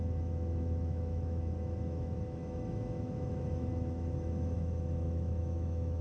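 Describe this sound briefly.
Cabin noise of a Boeing 717 climbing after takeoff: the steady drone and whine of its rear-mounted Rolls-Royce BR715 turbofan engines, heard as several steady tones over a deep rumble.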